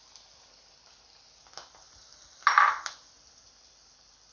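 Grated coconut frying in hot coconut oil in a pan, a faint steady sizzle. There is a short, louder burst of noise about two and a half seconds in.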